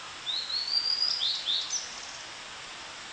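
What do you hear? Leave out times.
Male blue-and-white flycatcher singing faintly.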